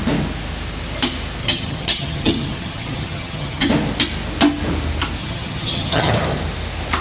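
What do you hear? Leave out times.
Hand tools knocking and prying at the windage tray of a Chrysler 5.7 L HEMI V8 block: a series of sharp, irregular metallic clinks and knocks.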